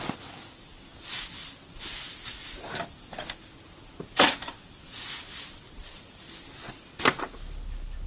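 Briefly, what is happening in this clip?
Split firewood pieces knocking and clattering as they are set onto a woodpile, a scatter of light wooden clicks with a few sharper knocks.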